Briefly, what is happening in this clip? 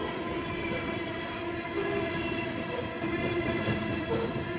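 Norfolk Southern freight train's covered hopper cars rolling past close by, a steady loud rumble of wheels on rail with a continuous high ringing squeal from the wheels and rails over it.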